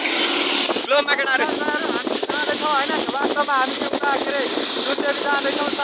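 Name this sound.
motorcycle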